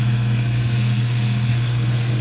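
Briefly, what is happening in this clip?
Tuna spring rolls frying in hot oil in a pan, a steady sizzle under a constant low hum.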